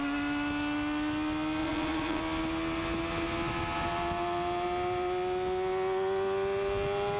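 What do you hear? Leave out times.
Sport motorcycle engine at high revs, heard from on the bike.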